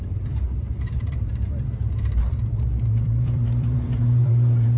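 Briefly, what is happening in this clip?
Propeller and engine drone of an ATR 72-600 twin turboprop, heard from inside the cabin.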